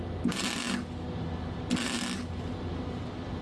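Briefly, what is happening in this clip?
Welder laying a row of short tack welds on sheet steel.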